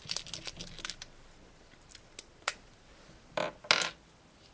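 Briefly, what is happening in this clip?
Plastic liner pens and their caps being handled on a desk: a scatter of light clicks and taps.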